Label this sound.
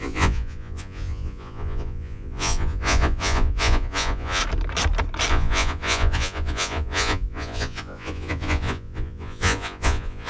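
ratchet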